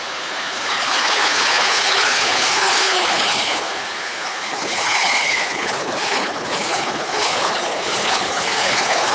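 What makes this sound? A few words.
freight train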